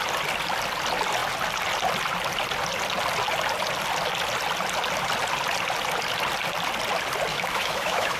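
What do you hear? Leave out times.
Shallow rocky upland brook babbling steadily over and around stones, a continuous rush of flowing water.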